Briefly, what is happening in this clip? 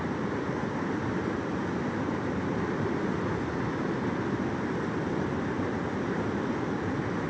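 Rushing whitewater of a flooded creek.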